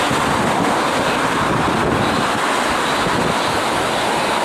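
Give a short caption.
Wind buffeting the microphone: a steady rushing noise with an uneven, fluttering rumble underneath.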